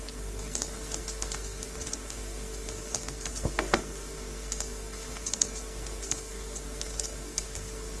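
Typing on a computer keyboard: irregular quick key clicks, with a couple of heavier key strikes about three and a half seconds in, over a steady low electrical hum.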